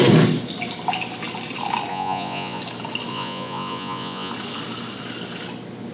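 Lab tap turned on with a sharp knock and a loud gush, then water running steadily into a glass beaker for about five seconds before it is shut off abruptly.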